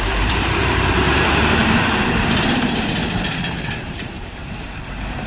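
Heavily loaded timber lorry passing close by, its engine rumbling low and its tyres on the road loud at first, then fading from about four seconds in as it drives away.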